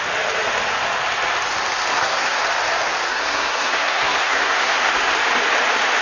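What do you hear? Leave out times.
Proto 2000 GP20 model diesel locomotive running steadily on a model railroad with a train of freight cars.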